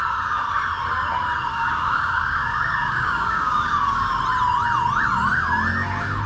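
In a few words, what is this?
siren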